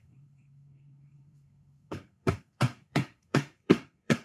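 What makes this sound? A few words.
tapping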